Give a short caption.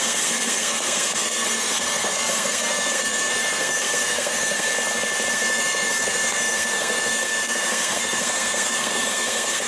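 KitchenAid stand mixer running steadily, its whisk beating cooked pastry cream smooth in a stainless steel bowl.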